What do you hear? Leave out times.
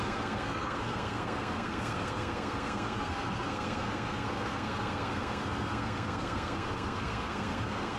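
A vehicle engine running steadily, with no change in speed or load.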